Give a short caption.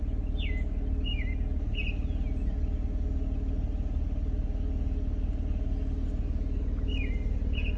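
Jeep Cherokee engine idling steadily, an even low hum.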